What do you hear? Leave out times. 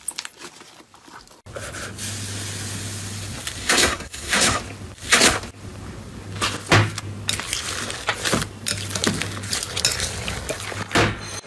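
Slime being pressed, squeezed and stretched by hand, giving a run of small sticky clicks and pops.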